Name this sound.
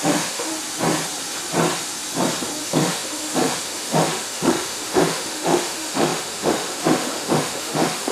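steam locomotive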